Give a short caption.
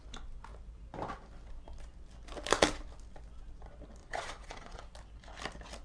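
Plastic shrink wrap torn and crinkled by hand off a trading-card box, in irregular crackles with a few sharper tearing strokes.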